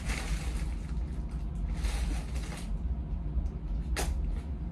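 Rustling and clinking as jewelry pieces are handled and sorted, with a sharp click about four seconds in, over a steady low hum.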